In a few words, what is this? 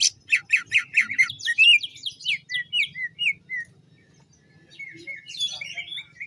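green leafbird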